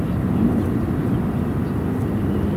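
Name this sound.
engine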